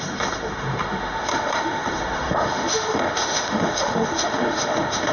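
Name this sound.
laptop screen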